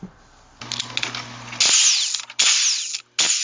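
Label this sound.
impact wrench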